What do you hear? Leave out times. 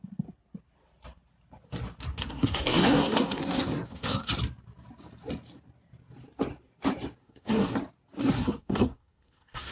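A corrugated cardboard carton being opened by hand.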